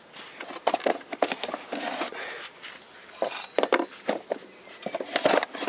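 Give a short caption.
Irregular metal knocks and clanks from a GM Ecotec 2.2-litre engine block as it is tipped over and struck while the glued crankshaft bearing carrier is worked loose from it.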